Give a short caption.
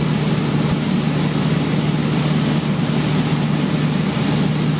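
Light single-engine propeller plane's engine and propeller droning steadily, heard from inside the cabin, with a strong, even low hum.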